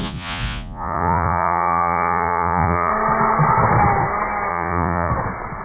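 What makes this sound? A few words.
RC crawler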